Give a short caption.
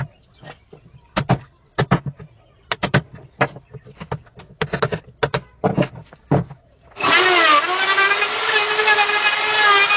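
A hammer strikes a chisel into wood in a quick run of sharp knocks.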